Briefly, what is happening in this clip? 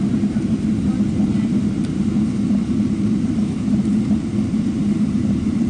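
Steady low drone of an airliner's jet engines, heard from inside the cabin while the plane taxis.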